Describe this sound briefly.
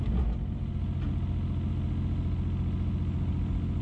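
Takeuchi TB125 mini excavator's diesel engine running steadily while it digs, with a few sharp knocks along the way.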